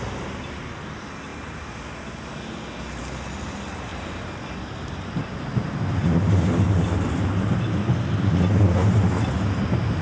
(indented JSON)
{
  "title": "Boulevard Général Jacques, Ixelles, Belgique - Tram 7 and road ambience",
  "date": "2022-05-04 10:00:00",
  "description": "Getting out of the tram, then cars and trucks.\nTech Note : Ambeo Smart Headset binaural → iPhone, listen with headphones.",
  "latitude": "50.82",
  "longitude": "4.39",
  "altitude": "83",
  "timezone": "Europe/Brussels"
}